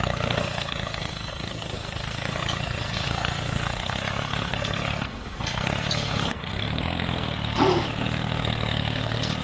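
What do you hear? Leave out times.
Miniature tractor's small motor running steadily as it pulls a cultivator through sand: an even low hum with a whirring rattle, dipping briefly a few times.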